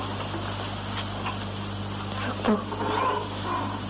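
Steady low hum with an even hiss from an old analogue recording. A faint, brief voice comes in around the last second and a half.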